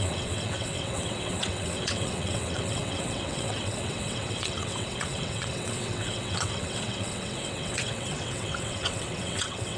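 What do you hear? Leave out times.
Insects chirring steadily.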